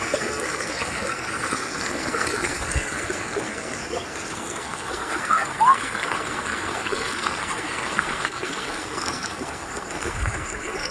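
Shallow floodwater from an overflowing lake running and trickling steadily over the ground and through grass. A short high chirp sounds about five and a half seconds in.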